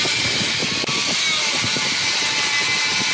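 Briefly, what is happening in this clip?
Wood lathe spinning a workpiece while a turning tool cuts it: a steady high hiss of shavings coming off, with fast fine ticking throughout.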